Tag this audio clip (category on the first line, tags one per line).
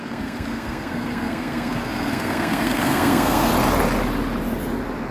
Sound effects > Vehicles
car
moderate-speed
passing-by
asphalt-road
wet-road
studded-tires